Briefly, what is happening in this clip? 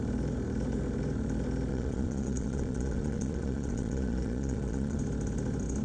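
Small 50cc two-stroke dirt bike engine running at a steady speed.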